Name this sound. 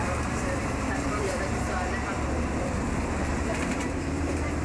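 bus engine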